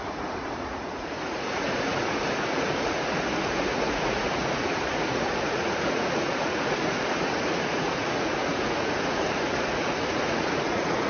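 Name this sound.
river rapids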